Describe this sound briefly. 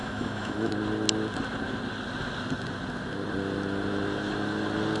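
Inline-four sport motorcycle engine running at a steady speed.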